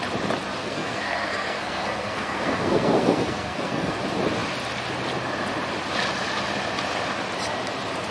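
A small workboat's engine running on the river under wind buffeting the microphone, with water noise; the sound swells briefly about two and a half seconds in.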